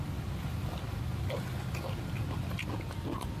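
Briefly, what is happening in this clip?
Close-miked chewing and lip-smacking of people eating with their hands: a scatter of short wet clicks and smacks over a steady low background noise.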